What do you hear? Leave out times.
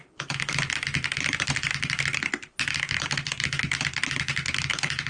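Steady fast typing on a FancyTech Origin 65A mechanical keyboard with Krytox-lubed Geon Black switches, a gasket-mounted POM plate and ABS keycaps: a dense run of key clacks with a few brief pauses.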